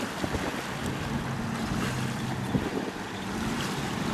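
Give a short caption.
Motorboat engine running with a steady low hum as a boat passes through the inlet. Gusty wind buffets the microphone throughout, over the wash of waves.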